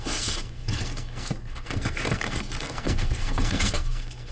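White foam packing pieces being pulled out of a cardboard box, scraping and rubbing against the cardboard and each other in a busy run of rustles, scrapes and clicks. The handling is busiest about three seconds in.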